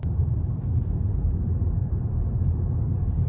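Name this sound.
car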